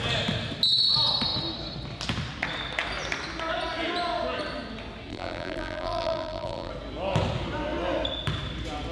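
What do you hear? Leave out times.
Basketball dribbled on a hardwood gym floor, with repeated sharp bounces echoing in the large hall. Sneakers squeak now and then, and players' voices call out indistinctly.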